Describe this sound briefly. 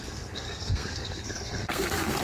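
A large pot of sugar palm seeds and pineapple boiling in syrup over a wood fire.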